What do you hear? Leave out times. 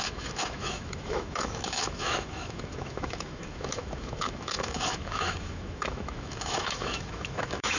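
Cleaver chopping lemongrass stalks on a round wooden chopping board.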